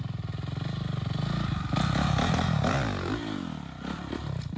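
Dirt bike engine running with a rapid steady pulse, then revved harder about one and a half seconds in as the bike leaves the ramp. The pitch sweeps up and down while the bike is airborne, then settles back to a steadier run near the end.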